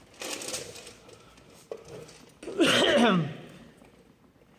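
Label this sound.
hammer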